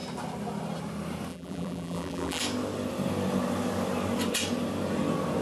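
Steel parts of a homemade welded gate latch clacking as it is worked by hand and the gate leaves are pulled apart: a sharp metal clack at the start, a louder one about two and a half seconds in and another near the end. A low steady hum runs underneath, growing from about two seconds in.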